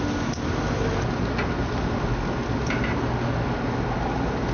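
Thick slices of pre-cooked pork pancetta sizzling on a barbecue grill grate, a steady hiss with a few sharp pops, as the fat renders out and the rind crisps.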